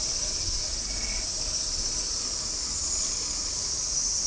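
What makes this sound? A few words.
cicada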